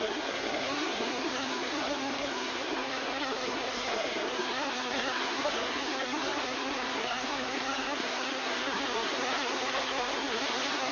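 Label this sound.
river rapids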